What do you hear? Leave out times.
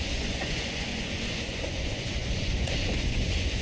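Steady rushing noise aboard a pole-and-line tuna boat: water spray hissing and pattering on the sea surface like rain, over wind buffeting the microphone and a low rumble from the boat.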